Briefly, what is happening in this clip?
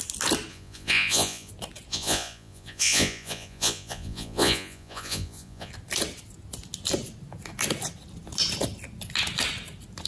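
Slime and soft modelling clay squished and pulled by hand, making sticky crackling clicks and pops.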